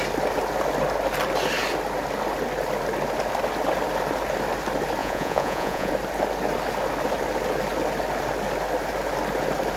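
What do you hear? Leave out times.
Running water swirling in a steady, continuous rush, with a few faint clicks.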